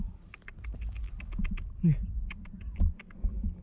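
Hands digging and scraping through dry, stony soil: a run of small sharp clicks as pebbles and grit shift under the fingers, with a dull knock about three seconds in.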